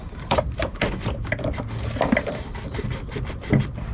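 Silicone hose being worked by hand onto an oil catch tank's hose fitting: scattered rubbing and small knocks, with a louder knock near the end.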